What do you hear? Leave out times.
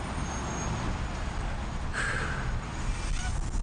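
Wind buffeting the microphone: a steady, uneven low rumble.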